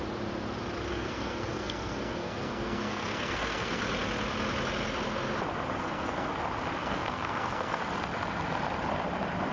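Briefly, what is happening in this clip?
City street traffic: car engines running, with vehicles passing and the noise swelling louder a few times.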